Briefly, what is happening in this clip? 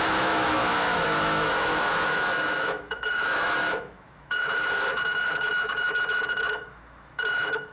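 Model boat propeller drive running with the stainless-steel variable-pitch propeller spinning in air: a steady high-pitched mechanical whine.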